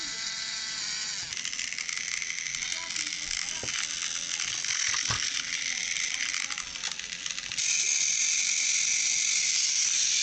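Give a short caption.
Small battery-powered Trackmaster toy-train motor whirring through its plastic gearbox, running and stopping as engines are tested.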